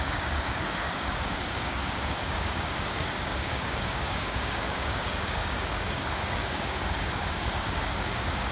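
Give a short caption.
Many fountain jets spraying and falling back into the basin: a steady rush of splashing water.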